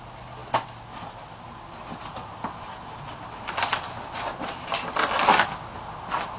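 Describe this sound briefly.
Cardboard shipping box being opened and unpacked: flaps and an inner cardboard sleeve scraping and rustling.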